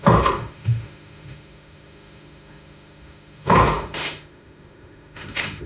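A few separate knocks of a kitchen knife on a plastic cutting board while cherry tomatoes are sliced, the loudest about three and a half seconds in, with faint clicks near the end.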